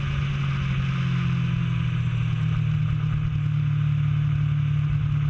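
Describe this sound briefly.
Honda CB1000R's inline-four engine running steadily at cruising revs under way, over a steady rush of wind.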